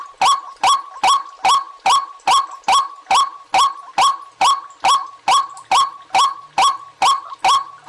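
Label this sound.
waterhen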